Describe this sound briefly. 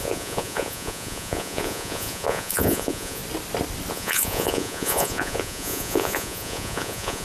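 Close-up chewing and crunching of crispy breaded chicken wings, with repeated sharp, irregular crunches and wet chewing in between.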